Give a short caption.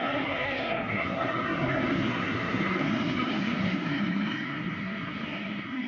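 CSX Tier 4 diesel freight locomotives pass close by.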